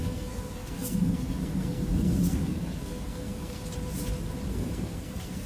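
Thunder rumbling low over steady rain, the rumble swelling to its loudest about a half to two seconds in, with a few faint sharp clicks spaced about a second and a half apart.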